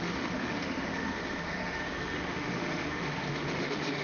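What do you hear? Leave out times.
ZiD-4.5 single-cylinder two-stroke engine running steadily with a thin, steady high whine, driving a screw-cone log splitter as logs are pushed onto the spinning cone.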